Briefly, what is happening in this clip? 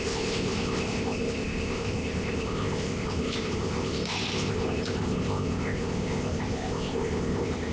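Soft crunches and mouth sounds of biting into and chewing a toasted grilled cheese sandwich.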